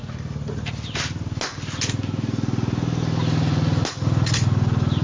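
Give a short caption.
Hand hammer striking a hot disc-brake steel blade on a steel post anvil while it is forged into a knife.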